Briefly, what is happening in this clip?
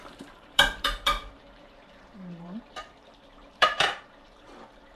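A metal spoon stirring chunks of beef in a large metal pot, scraping and clinking against its sides over the bubbling of the oil and meat juices.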